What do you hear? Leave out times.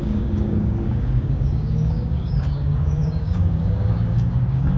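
A motorbike engine running steadily.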